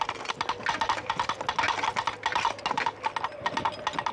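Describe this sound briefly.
Fast clip-clop clatter of galloping hoofbeats.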